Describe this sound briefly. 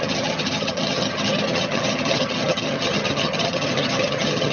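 Modified mini pulling tractor's engine at full throttle under load as it drags a weight-transfer sled.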